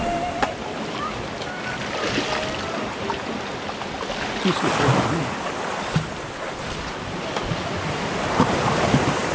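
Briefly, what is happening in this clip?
Sea waves surging and washing over shoreline rocks.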